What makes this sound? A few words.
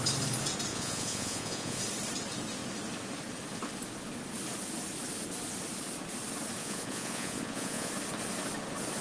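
spray can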